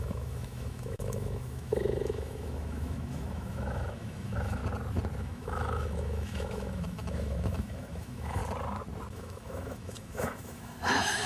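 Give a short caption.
An adult cheetah purring steadily and deeply, swelling and easing with each breath, as it is scratched through a chain-link fence. The purr is a sign of a contented cat.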